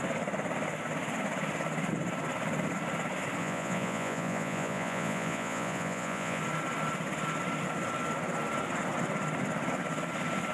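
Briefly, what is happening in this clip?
Coast Guard MH-60 Jayhawk helicopter's twin turboshaft engines running on the ground before take-off, a loud steady rush with a steady turbine whine.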